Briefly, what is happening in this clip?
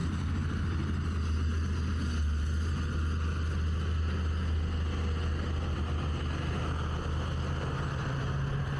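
Excavator's diesel engine running steadily with a loud, low note.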